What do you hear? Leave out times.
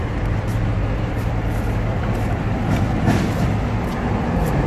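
Steady road traffic noise beside a street, with faint footsteps on stone paving slabs.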